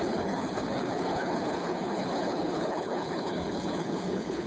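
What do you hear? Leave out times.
CSX freight train's tank cars and covered hopper cars rolling steadily past close by, a continuous rumble of wheels on rail.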